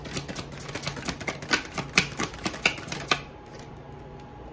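A deck of oracle cards being shuffled by hand: rapid clicking and slapping of the cards, stopping about three and a half seconds in.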